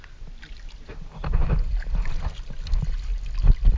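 Water splashing and trickling, over a heavy low rumble that swells about one and a half seconds in.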